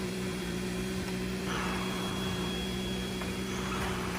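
Steady electrical hum with a thin high whine above it, with faint rustling of a towel rubbing a puppy's fur.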